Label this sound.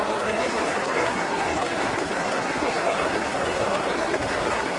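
rushing noise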